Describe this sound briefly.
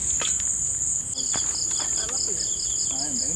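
Crickets and other night insects chirring in a steady high trill.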